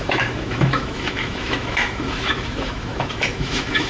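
Close-up eating sounds: scattered small, sharp, wet clicks of chewing and of gloved fingers picking apart curried shellfish, a little more than one a second.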